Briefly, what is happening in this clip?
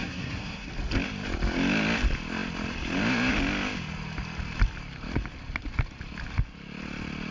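Yamaha YZ250F dirt bike's 250cc four-stroke single-cylinder engine revving up and down repeatedly as it is ridden along a dirt trail, with scattered knocks and clatter from the bike over rough ground.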